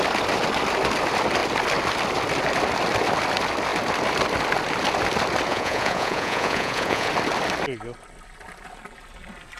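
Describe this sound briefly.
Water gushing from a stocking truck's discharge pipe and splashing into a pond.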